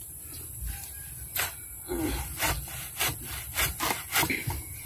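Metal bar worked into the soil around the base of a post, packing the hole. It makes an irregular run of about six short, gritty scraping strokes.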